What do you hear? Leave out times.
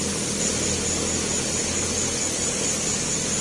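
Steady outdoor background hiss with a constant high, pulsing whine.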